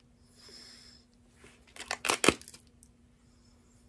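Plastic clamshell wax-tart package being pried open: a soft rustle, then a quick run of sharp plastic cracks and clicks about two seconds in, the last one the loudest.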